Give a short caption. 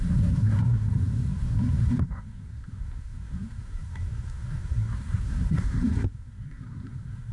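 Muffled underwater water noise.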